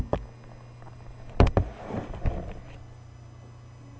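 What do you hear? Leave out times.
Handling noise as the camera is turned around and set down.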